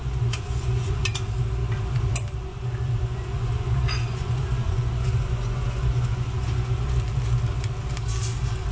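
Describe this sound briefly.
Steady low rumble of a commercial kitchen range.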